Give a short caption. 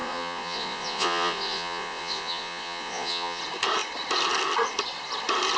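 Briards play-fighting on grass.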